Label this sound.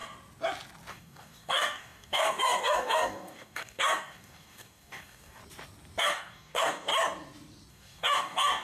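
dog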